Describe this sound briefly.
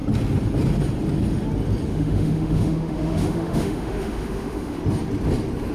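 Hong Kong double-decker tram running along its street rails, heard from on board: a steady rumble of wheels and motor with a short hum now and then. Irregular knocks come from the running gear on the track.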